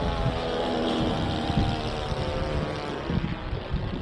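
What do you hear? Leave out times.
A .70 four-stroke nitro model aircraft engine running in flight as the radio-control biplane passes overhead.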